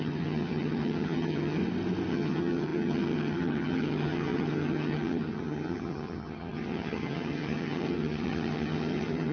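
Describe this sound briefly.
Shantui SD16E crawler bulldozer's diesel engine running steadily as the machine drives, rising and falling in loudness as it works.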